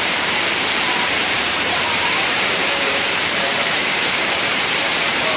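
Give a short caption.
Heavy rain falling steadily onto the road and wet pavement, a dense, even hiss of water.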